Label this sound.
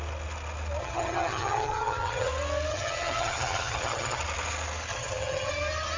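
motor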